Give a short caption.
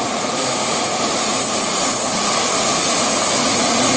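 Pulling tractors' engines running at full power under load as they drag a weight-transfer sled.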